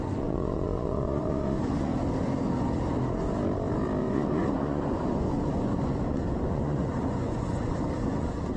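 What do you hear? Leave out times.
Dirt bike engine running hard under load from the rider's own bike, the revs rising and falling as it is ridden along a trail.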